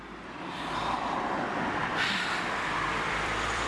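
A small hatchback car approaching along the road, its engine and tyre noise growing louder over the first second or two and getting brighter about two seconds in as it draws close.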